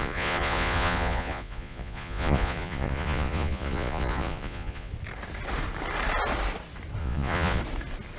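Skis sliding and scraping over packed snow through a run of turns, the hiss swelling and fading every second or two, with a steady low rumble of wind on the microphone.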